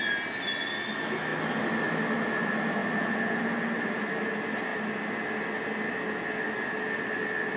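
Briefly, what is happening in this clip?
SBB double-deck passenger train running through the station.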